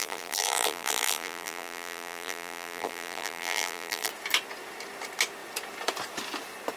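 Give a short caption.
Scattered small clicks and plastic rattles of hands pressing the lever-type speaker terminals on a Technics SU-V50 amplifier and pushing speaker wire into them.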